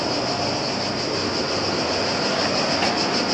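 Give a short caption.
Steady rushing noise from a motor-driven car-cleaning machine working the interior.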